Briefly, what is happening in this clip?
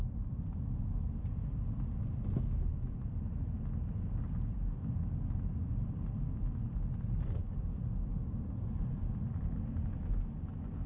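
Alfa Romeo 159 on the move: a steady low rumble of engine and road noise throughout.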